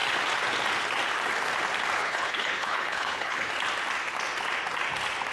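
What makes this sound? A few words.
audience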